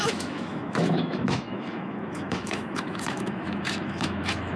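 Basketball bouncing on an asphalt driveway: a few sharp single bounces at uneven intervals, the loudest about one and a half seconds in.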